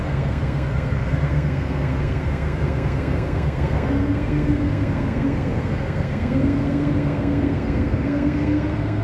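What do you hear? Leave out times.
Steady low mechanical rumble of a container ship's machinery on deck.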